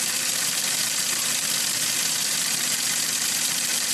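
Several small brass model steam engines running together on compressed air: a steady, rapid chatter of exhaust puffs with a constant hiss of air.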